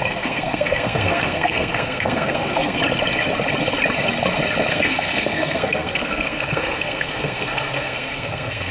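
Underwater sound picked up by a diver's camera at a coral reef: a steady crackling water noise made of many fine clicks, easing slightly in the last few seconds.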